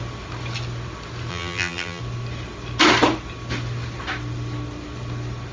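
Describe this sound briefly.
Eating steamed blue crab claws: a few sharp clicks and cracks of shell being picked and bitten.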